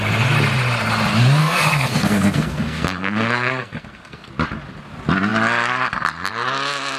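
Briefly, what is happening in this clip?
Skoda Fabia R5 rally car's turbocharged four-cylinder engine revving up and down over and over as the car slides through snow, with a few sharp cracks.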